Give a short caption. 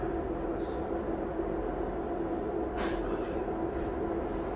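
A light-rail car running, heard from inside the passenger cabin.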